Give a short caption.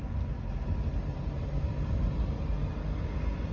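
Outdoor city street ambience: a steady low rumble of road traffic.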